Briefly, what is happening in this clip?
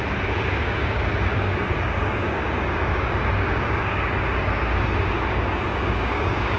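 Airliner engines.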